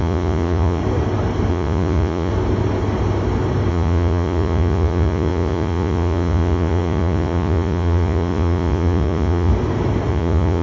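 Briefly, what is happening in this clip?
Steady drone of an ATR 72-600's twin Pratt & Whitney PW127 turboprop engines and propellers, mixed with airflow noise, heard from inside the flight deck on final approach. It runs evenly, with a low hum underneath and no change in pitch.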